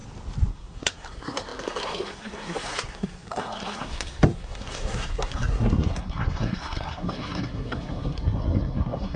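Wind buffeting the microphone in gusts, with many scattered sharp clicks and knocks over it.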